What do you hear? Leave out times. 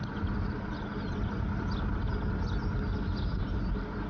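Outdoor background of a steady low mechanical hum and rumble, with small birds chirping again and again over it.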